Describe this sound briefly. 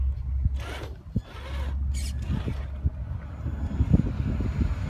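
Traxxas TRX-4 RC crawler's brushed electric motor and gear drivetrain working in short, uneven bursts as it crawls over a wooden step, with irregular clicks and scrapes from the tyres and chassis.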